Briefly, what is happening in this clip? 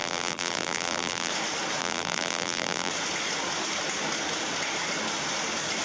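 Heavy rain falling on an iron roof: a loud, even hiss that does not let up.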